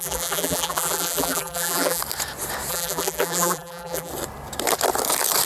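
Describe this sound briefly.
Cardboard shipping box being opened by hand: packing tape pulled and torn from the box, with irregular crinkling, scraping and rustling of the cardboard.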